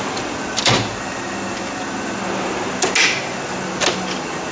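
Metal tool chest drawers being pulled open and shut: a few sharp knocks and clacks, the loudest about half a second in and two in quick succession past the middle.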